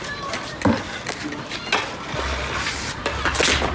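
Floorball play: sharp plastic clacks of sticks hitting the ball, three of them, about one, two and three and a half seconds in, the last the loudest.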